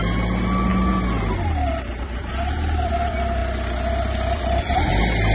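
Forklift truck engine running as it manoeuvres, its note rising and falling, getting louder near the end as it comes close.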